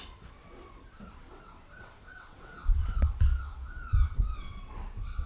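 Fox terrier puppy whimpering in a run of short, high whines. About two and a half seconds in, a few loud low thumps come in over it.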